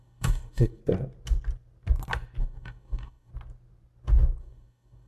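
Computer keyboard and mouse in use: irregular clatter of key presses and clicks, with one louder knock about four and a half seconds in.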